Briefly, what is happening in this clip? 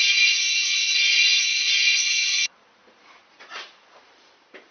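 Belt grinder running with a steel knife blank ground against the abrasive belt.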